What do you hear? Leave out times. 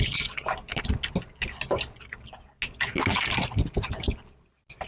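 Close-miked eating sounds of people eating rice and fish curry by hand.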